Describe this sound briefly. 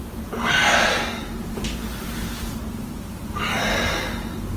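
A man breathing hard from exertion during bodyweight squats.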